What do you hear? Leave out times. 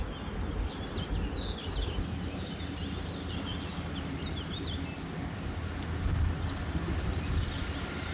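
Birds singing and chirping in the open, over a steady low background rumble.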